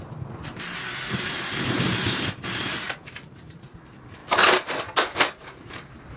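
Cordless drill running for about two seconds, then briefly again, followed by a cluster of short, sharp, loud clicks about four and a half seconds in.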